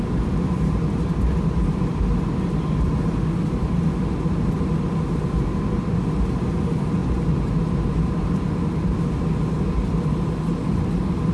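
Airbus A320 cabin noise as the airliner rolls along the runway after touchdown with its ground spoilers raised: a steady low rumble with a thin steady whine above it.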